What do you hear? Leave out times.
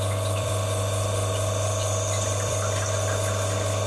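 Lelit Bianca V3 espresso machine's rotary pump running steadily during a shot, a low even hum with water flowing through the group head.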